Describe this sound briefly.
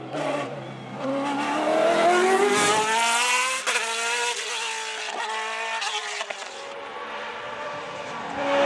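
Single-seater racing car engine at full throttle, its pitch climbing and dropping with each gear change.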